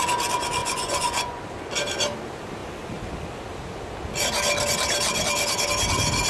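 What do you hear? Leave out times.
A steel knife blade scraped back and forth over a flat black griddle pan in quick rasping strokes, with a ringing metallic tone.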